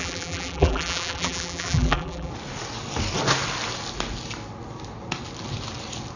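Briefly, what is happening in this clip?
Clear plastic wrapping crinkling as it is handled by hand, in irregular crackles with a few sharp clicks.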